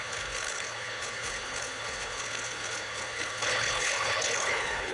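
Wanhao Duplicator i3 Mini 3D printer's internal 24-volt fan running noisily just after power-on: a whir with a steady whine and a rattling pulse. It grows louder a little past the middle, then its whine falls in pitch near the end. The owner blames either a faulty fan or a wire inside the chassis fouling the blades.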